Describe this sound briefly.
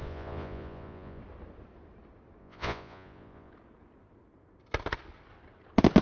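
Aerial firework shells bursting in a display.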